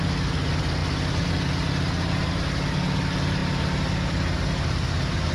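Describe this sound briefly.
Off-road vehicle engine running at a steady, even speed, a low hum with no revving or changes in pitch.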